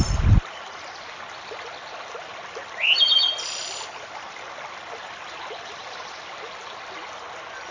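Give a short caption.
Small birds chirping in short, rising calls, a few times, over the steady rushing of a shallow rocky stream.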